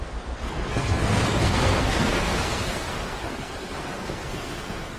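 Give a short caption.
Ocean surf breaking on a rocky shore, with wind.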